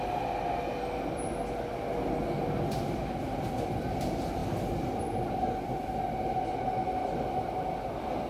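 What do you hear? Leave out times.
SMRT C151C metro train running at speed, heard from inside the passenger car: steady wheel-and-rail rumble under a whine from the traction motors.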